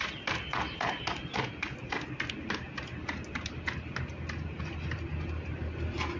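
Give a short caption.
Hands slapping a ball of roti dough flat between the palms.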